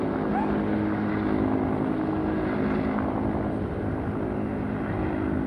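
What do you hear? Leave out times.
Firefighting helicopter, flying with a water bucket slung on a long line, its rotor and turbine engine running with a steady hum.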